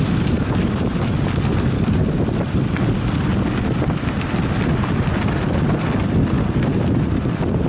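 Wind rushing over the microphone of a camera on a moving mountain bike, mixed with the rumble of tyres on a gravel road and small scattered rattles.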